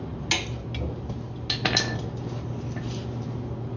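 Metal-on-metal clicks and clinks of a driver turning the range-adjustment nut on a well pump pressure switch, raising its setting from 30-50 to 40-60 psi. A few separate sharp clicks come over a low steady hum.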